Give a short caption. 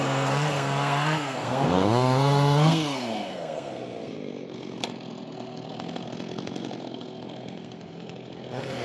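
Husqvarna 445 two-stroke chainsaw fitted with a hand-modified ripping chain, bucking a small log.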